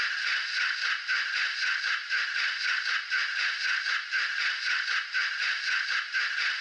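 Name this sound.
model train sound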